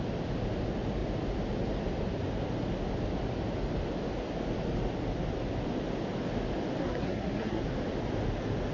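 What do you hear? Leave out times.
Loud, steady rushing of a rocky gorge stream pouring over small cascades and a waterfall, an even wash of water noise with no breaks.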